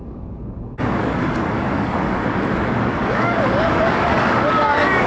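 Scooter wheels rolling over rough asphalt, with wind rushing over the microphone: a steady noisy rush that starts abruptly about half a second in and slowly grows louder.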